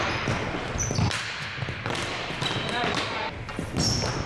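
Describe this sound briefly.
Ball hockey play in a large gymnasium: hockey sticks clacking against each other and the ball, and the ball knocking on the hardwood floor, net and walls in a quick, irregular run of sharp hits. Players shout and call out throughout.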